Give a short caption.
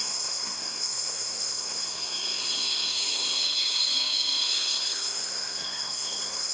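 Steady high-pitched drone of a tropical rainforest insect chorus.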